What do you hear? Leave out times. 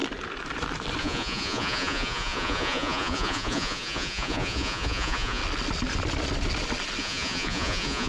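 Canyon Strive enduro mountain bike riding down a dirt forest trail: tyres rolling over dirt and dry leaves with the bike rattling.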